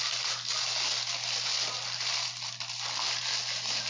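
Crinkling, crackling plastic packaging of a new toothpaste tube being pulled and bitten at to tear it open.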